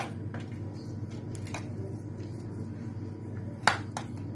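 A few scattered sharp clicks and knocks as a metal spoon and hands work a food layer inside a stainless steel square cake ring, the loudest about four seconds in, over a steady low hum.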